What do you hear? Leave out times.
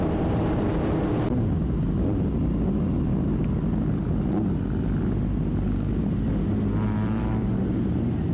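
Motorcycle riding at road speed, its engine running under a heavy, steady rush of wind noise.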